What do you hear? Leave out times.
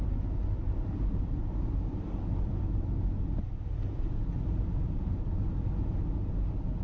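Steady low rumble of a camper van cruising on a motorway, heard from inside the cab: engine, tyre and wind noise.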